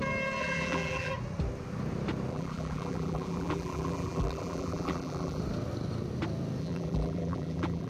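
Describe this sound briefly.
Scooter riding along, its engine running steadily under heavy wind rush on the microphone.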